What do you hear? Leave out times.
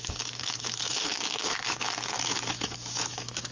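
A trading-card pack wrapper is torn open and crumpled by gloved hands.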